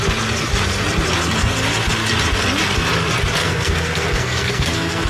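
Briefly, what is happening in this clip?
Plarail Keisei 3000-series toy train's battery motor and gearbox running as it travels along the plastic track: a smooth running sound, a steady hum and whir with frequent light clicks of the wheels over the track joints.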